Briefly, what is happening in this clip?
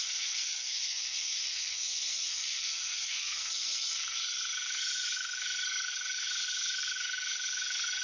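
Crickets chirping in a dense, continuous high-pitched chorus of fast pulsing chirps, from an evening nature recording.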